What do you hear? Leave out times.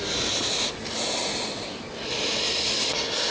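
A person breathing heavily close to the microphone.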